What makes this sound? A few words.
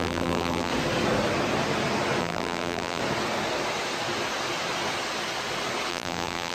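cold spark fountain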